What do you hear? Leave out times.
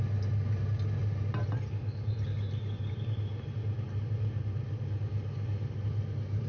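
A steady low hum, under a short pour of liquid from a glass beaker into a ceramic Büchner funnel.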